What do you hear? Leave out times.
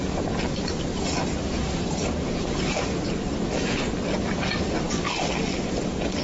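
A person chewing a crisp fried breaded morsel with the mouth close to the microphone: wet chewing broken by many small, irregular crunches.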